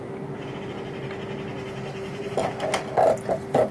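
A faint steady hum, then a few sharp taps and knocks in the last second and a half, the loudest about three seconds in.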